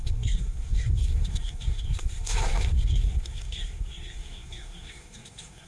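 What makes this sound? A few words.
fish splashing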